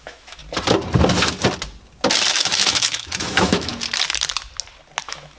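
Plastic snack wrappers crinkling and crackling as packets are handled, in bursts with the densest stretch in the middle, mixed with a few sharp clicks and knocks.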